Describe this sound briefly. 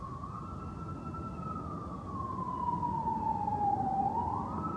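A distant siren wailing.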